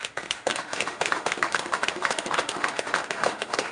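Audience applauding, breaking out suddenly, with dense overlapping claps and several sharp claps close by.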